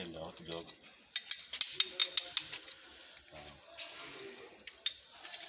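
Metal clinking as a pipe wrench and hand tools are worked on a threaded pipe fitting: a quick run of about eight sharp clinks starting about one and a half seconds in.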